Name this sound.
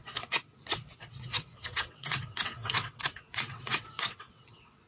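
sandpaper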